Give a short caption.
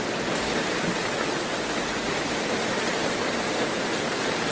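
Heavy rain falling steadily, an even hiss of countless drops with no breaks.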